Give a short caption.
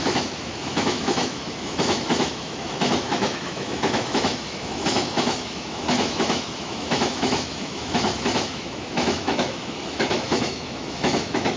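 Freight train running through a station at speed.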